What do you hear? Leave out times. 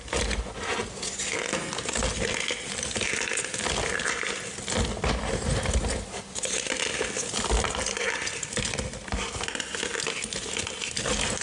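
Purple-dyed gym chalk blocks dusted with cornstarch being squeezed and crumbled by hand: a dense, unbroken run of crunching and crackling as the pieces break and grind into powder.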